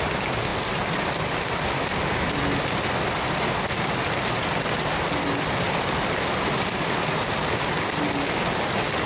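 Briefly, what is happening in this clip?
Shallow water flowing and splashing over a muddy, leafy bed: a steady, even splashing.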